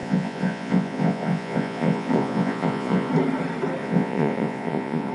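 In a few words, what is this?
steam train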